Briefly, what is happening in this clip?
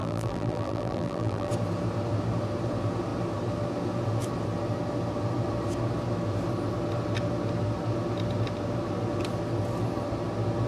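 Steady machine hum, an even drone with several fixed tones, with a few faint ticks of metal tweezers picking and setting down tiny surface-mount parts.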